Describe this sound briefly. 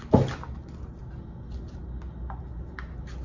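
Plastic blind-bag toy package crinkling and rustling as it is worked open by hand.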